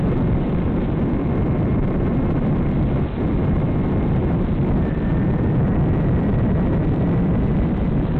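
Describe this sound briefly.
Electric motor and propeller of a battery-powered FPV model aircraft in flight, a steady whine over loud rushing noise.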